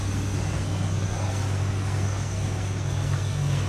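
Steady low background hum with a faint, constant high whine and no distinct events: room tone of a room with running machinery.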